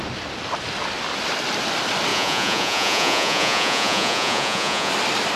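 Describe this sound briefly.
Ocean waves washing against the jetty rocks, with wind buffeting the microphone.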